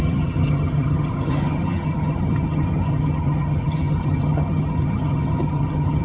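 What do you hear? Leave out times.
Steady low rumble of a parked airliner's cabin, its air-conditioning running, with a faint steady whine.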